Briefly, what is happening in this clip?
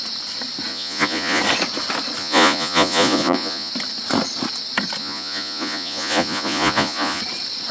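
Steady high-pitched insect chorus, with scattered light knocks, clicks and rustles of wooden stakes and vine being handled and tied.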